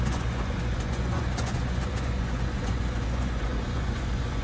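Kitfox light aircraft's engine and propeller running steadily, heard from inside the cockpit as the plane rolls along a grass strip, with a few light clicks.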